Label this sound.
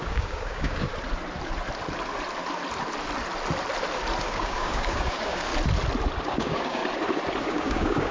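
stream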